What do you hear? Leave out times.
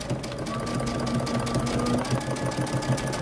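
Domestic electric sewing machine running at a steady speed, its needle stitching rapidly through folded shirt-collar fabric along a new seam line.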